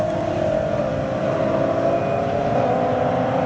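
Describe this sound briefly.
A pack of BMW 3 Series race cars running at racing speed.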